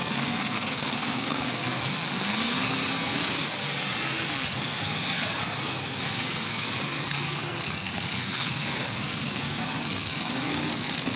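Several demolition derby cars' engines revving hard at once, their pitch climbing and falling again and again over a constant din of engine noise.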